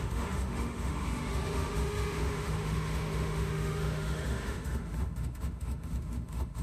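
Pickup truck engine revving hard and held at high revs for about five seconds, then turning choppy and pulsing for the last couple of seconds.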